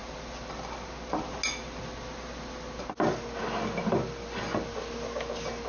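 Hands kneading and rubbing crumbly khoa against the sides of a glass mixing bowl, louder and busier in the second half. A single sharp clink against the glass about one and a half seconds in.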